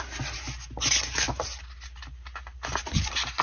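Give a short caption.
Paper pages of a sticker book being turned and handled, with soft rustling and sliding and a few light taps.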